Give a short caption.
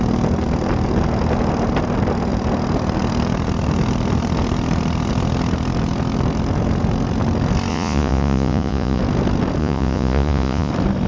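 Briggs & Stratton LO206 four-stroke single-cylinder kart engine at racing speed, heard from on board. Its note climbs gradually.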